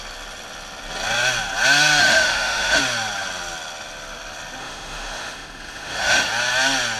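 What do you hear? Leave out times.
Yamaha YZ125 two-stroke dirt bike engine revving in repeated swells and dropping back between them, the revs rising and falling several times.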